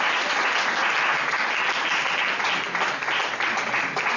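Audience applauding, steady at first and thinning into scattered separate claps over the last two seconds.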